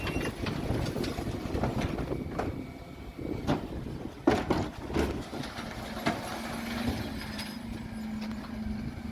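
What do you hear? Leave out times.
Dennis Elite 6 refuse lorry at work: its engine and the Terberg bin lift's hydraulics run with a steady hum, among knocks and clatter from wheelie bins of glass, tins and plastic being tipped.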